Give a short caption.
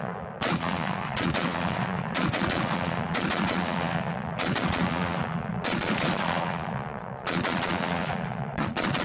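Short-barrelled 5.56 AR-15 with a 7.5-inch barrel fired semi-automatically, unsuppressed.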